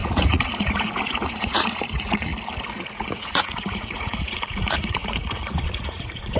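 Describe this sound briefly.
Spring water trickling and pouring from a pipe spout into a concrete trough, with splashing and sloshing as algae is dragged out of the water with a stick.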